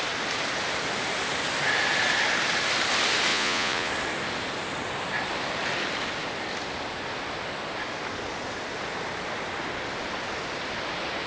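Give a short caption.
Ocean surf breaking on a beach.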